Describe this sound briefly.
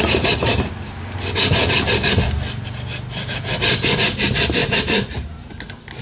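Coarse-toothed hand saw cutting through a pumice stone block in quick back-and-forth strokes, in several runs broken by short pauses.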